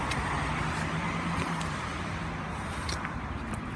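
Outdoor background noise with a faint steady low hum of a distant vehicle engine and a few light clicks.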